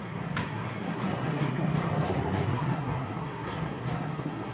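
Spinning reel being cranked by hand: the rotor and gears whir, swelling for a couple of seconds, with a sharp click about half a second in and a few light ticks.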